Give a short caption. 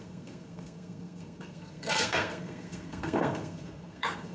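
Hard objects being handled and set down by hand, with about four short clinks and knocks.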